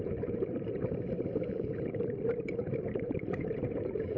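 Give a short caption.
Steady, muffled underwater rumble picked up through a camera's waterproof housing.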